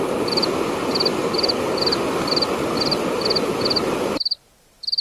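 River rapids rushing, with a cricket chirping steadily about twice a second over them; about four seconds in the river noise cuts off suddenly and only the cricket chirps go on.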